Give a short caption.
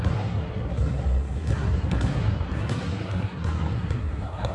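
A basketball bouncing on a hardwood gym floor in sharp, irregular knocks over a heavy low rumble, with players' voices.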